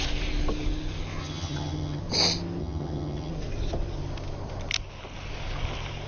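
Steady low rumble of wind on the microphone and water around a kayak, with two clicks from a baitcasting reel being handled: one about two seconds in and a sharp one about four and a half seconds in.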